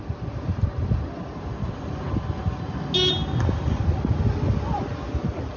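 Street traffic rumble with one short car horn toot about two and a half seconds in.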